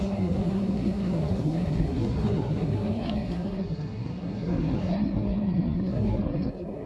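Cabin noise of an Airbus A320-family airliner rolling on the ground just after landing: a steady low rumble of engines and wheels. It drops a little near the end.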